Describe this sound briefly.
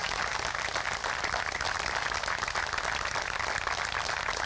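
A group of people applauding, a dense patter of hand claps that starts abruptly.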